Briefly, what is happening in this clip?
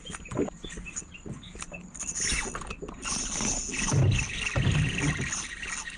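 Fishing reel being cranked, its gears clicking and whirring as line is wound in.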